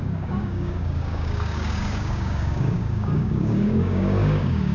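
A car's engine running close by as the vehicle drives past, its pitch shifting as it goes by about four seconds in. A sharp click near the end.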